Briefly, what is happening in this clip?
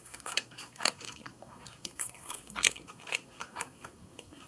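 Close-miked eating of a cronut: the flaky, layered croissant-doughnut pastry crackles and crunches in many small sharp bites and chews.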